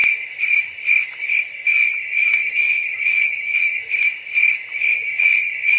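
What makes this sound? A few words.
insect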